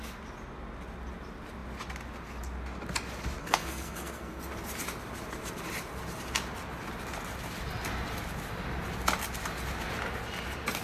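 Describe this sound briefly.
Plastic and metal trim-removal tools being handled: irregular clicks and knocks, over a low steady rumble.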